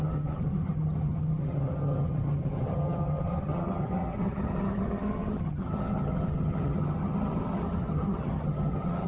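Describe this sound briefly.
Suzuki GSX-S1000's inline-four engine, breathing through an aftermarket Firetong Willy Made exhaust and running on a remapped ECU, pulling the bike along at moderate throttle.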